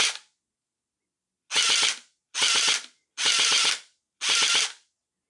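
Splat-R-Ball gel blaster's open V3-style gearbox, fitted with metal gears, cycling on full auto in short trigger bursts: a rapid mechanical clatter of the gears and piston cycling, about six bursts of half a second or so with short gaps between them. The gears are meshing and cycling, not stripped.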